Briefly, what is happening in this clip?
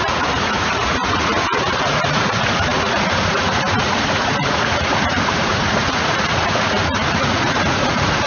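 Mountain stream rushing over boulders.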